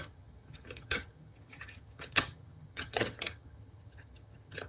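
Scissors snipping slits into a strip of clear transfer tape carrying adhesive vinyl: a series of short, quiet snips at irregular intervals.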